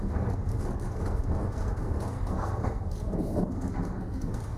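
Heritage electric tram running, a loud steady rumble of its wheels on the rails and its running gear heard from inside the wooden car.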